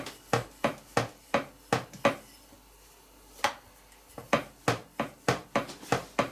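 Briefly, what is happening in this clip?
Wooden rolling pin knocking and rolling on a marble board as flatbread dough is rolled out.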